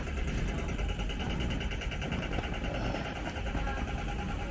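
Steady outdoor city street background: a continuous low rumble of traffic and vehicle engines.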